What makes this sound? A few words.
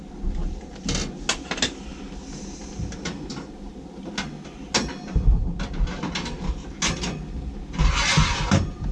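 handling noise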